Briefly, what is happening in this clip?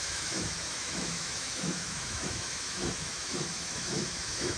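Steam train pulling away: a loud, steady hiss of steam from the locomotive.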